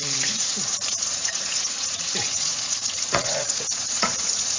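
Oil sizzling steadily as cornstarch-dusted carp roe deep-fries in a wok, with a wooden utensil knocking sharply against the wok twice, about three seconds in and near the end.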